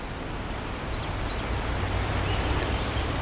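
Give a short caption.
Outdoor nature ambience from a film soundtrack: a steady airy hiss with scattered small bird chirps.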